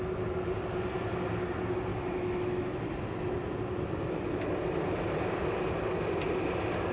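Boeing 747-400's four turbofan engines running steadily as the jet rolls past on the ground: a low rumble with a steady tone over it.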